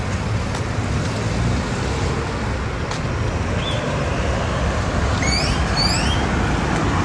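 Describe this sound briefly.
Road traffic: a steady low rumble of vehicles.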